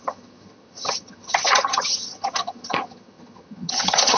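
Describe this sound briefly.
Pages of a hardcover graphic novel being turned and the book handled.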